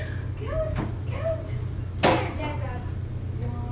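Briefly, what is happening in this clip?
Coins dropped into a glass jar: a few sharp clinks.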